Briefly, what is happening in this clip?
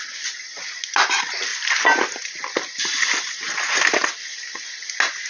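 Metal spoon scraping and clinking against an aluminium roasting pan as potato chunks and onion rings are spread over raw chicken pieces, in irregular knocks and scrapes. The loudest clink.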